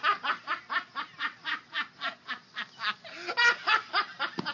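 A person laughing hard and without a break, in quick rhythmic bursts of about four a second, with a louder outburst a little past halfway.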